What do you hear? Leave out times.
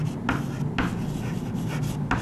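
Chalk writing on a chalkboard: a handful of sharp taps of the chalk striking the board, between quieter scratching strokes.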